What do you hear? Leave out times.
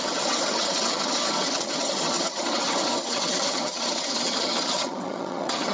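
Stick welding arc at 110 amps on a cellulose-coated electrode.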